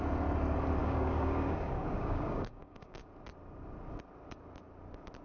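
Motorcycle engine and rushing air while riding, a steady low hum. About two and a half seconds in it drops sharply to a much quieter hum, with a scatter of sharp clicks over it.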